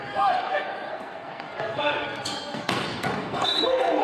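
A volleyball rally on a hardwood gym court: the ball is struck sharply a couple of times about two and a half and three seconds in, amid players' shouts.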